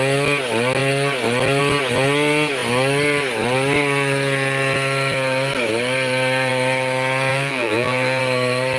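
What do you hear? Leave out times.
Petrol chainsaw ripping lengthwise along a squared timber beam.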